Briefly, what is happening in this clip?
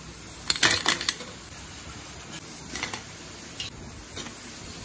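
Fried sevu sticks clattering into a perforated aluminium drainer and against its rim.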